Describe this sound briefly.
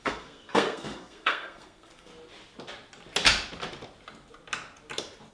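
Scattered knocks and clicks.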